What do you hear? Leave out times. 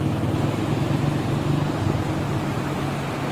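Glacial mountain stream rushing over rocks.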